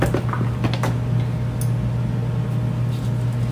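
A metal spoon scooping ripe avocado flesh out of its skin, giving a few faint, scattered clicks and scrapes over a steady low hum.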